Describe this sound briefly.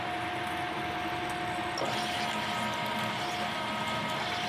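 Turret lathe running, with a steady hum and a constant whine, while a turret-mounted tool cuts through the bore of a drill-rod bushing.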